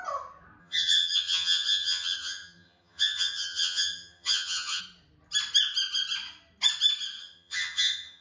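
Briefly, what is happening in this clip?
African grey parrot calling.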